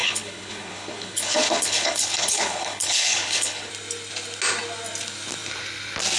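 A metal spoon stirring and scraping tamarind pulp in a steel pan, with scattered clinks and scrapes, then one sharp click near the end.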